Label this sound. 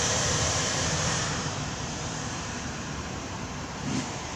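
vehicle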